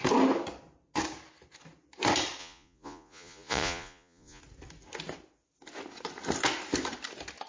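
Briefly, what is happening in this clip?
A cardboard toy box being opened and unpacked by hand: irregular rustling and scraping of cardboard and packaging, broken by knocks and thunks as the box is tipped over and set down on a wooden tabletop.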